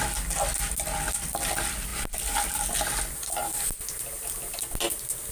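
Mustard seeds, urad dal and chana dal sizzling in hot oil in a non-stick pan, with scattered crackles and pops as a wooden spatula stirs them. A sharp click about two seconds in is the loudest sound.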